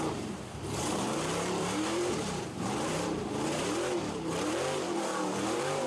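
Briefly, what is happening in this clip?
Chevrolet mud truck's LS V8 revving hard again and again, its pitch climbing and falling in repeated surges as the paddle tyres spin in deep mud.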